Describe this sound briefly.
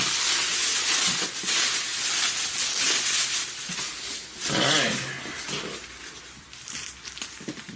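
Bubble wrap and plastic film crinkling and rustling as a wrapped bundle is cut open with a utility knife and the wrap is peeled away. It is a busy, uneven run of crackles throughout.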